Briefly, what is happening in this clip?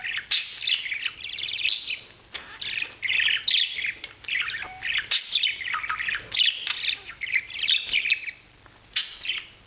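Budgerigar warbling and chattering in a fast, continuous run of chirps and squeaky notes while mounting and rubbing against a toy in courtship.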